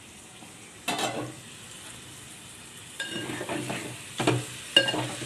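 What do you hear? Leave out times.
Chicken and gongura leaves frying in a metal pot with a steady sizzle while a spatula stirs and scrapes through them.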